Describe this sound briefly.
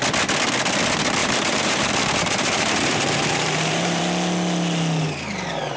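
Front-engine dragster's engine running loud through open zoomie headers, the exhaust crackling and popping as it spits flames.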